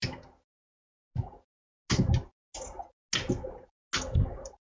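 A series of about seven short, light clicks and knocks: an opened iPhone being handled and its screen connected to the board.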